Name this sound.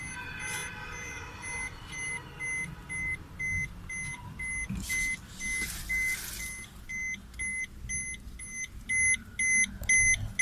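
car warning chime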